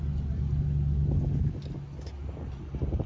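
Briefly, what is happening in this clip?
Wind buffeting the camera's microphone in irregular low rumbling gusts, over the steady low hum of a vehicle engine running.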